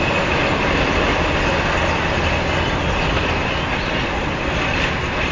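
NS DE2 diesel-electric railcar running steadily as it pulls away up a grade.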